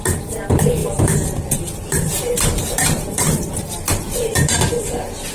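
Wire potato masher clinking against a stainless steel bowl while mashing cooked cauliflower, about two sharp metal clinks a second, stopping about four and a half seconds in.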